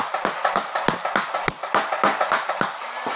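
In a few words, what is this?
toy blaster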